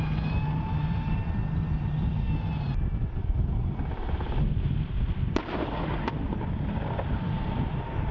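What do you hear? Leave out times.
M1 Abrams tanks running, their gas-turbine engines giving a steady whine over a low rumble.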